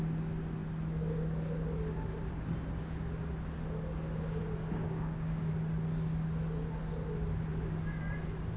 Wittmund, Deutschland - Bells of Wittmund / Glocken in Wittmund
Wittmund, Glocken, Kirche, Kirchenglocken, Ostfriesland, Niedersachsen, Deutschland, Europa, 14:00 Uhr, bells, church, church bells, East Frisia, Lower Saxony, Germany, Europe, 12:00 am